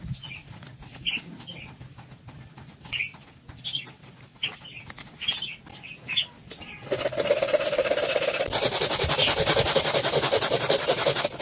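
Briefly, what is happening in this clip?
Small birds chirping in short repeated calls, some sliding downward in pitch.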